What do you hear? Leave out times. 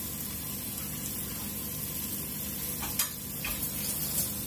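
Cauliflower, tomato, bell pepper and cheese sizzling steadily in a skillet under a glass lid.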